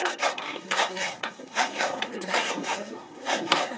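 A clog maker's long-handled block knife shaving a wooden clog blank: a run of short, sharp scraping cuts, about two to three a second, as the shape is roughed out.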